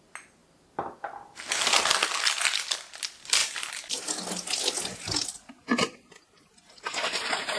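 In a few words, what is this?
kitchen faucet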